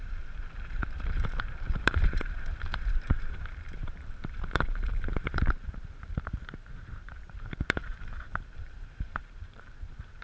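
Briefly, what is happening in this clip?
Mountain bike riding fast down a gravel dirt trail: wind buffeting the microphone and tyres rumbling over the ground, with frequent sharp clicks and knocks as the bike rattles over bumps and a steady high hum underneath.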